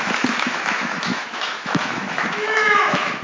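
Congregation clapping in welcome, with a few voices calling out, dying away near the end.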